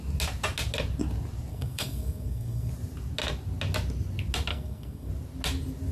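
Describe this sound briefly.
Scattered light clicks and taps, about ten of them at uneven intervals, from small objects being handled, over a low steady hum.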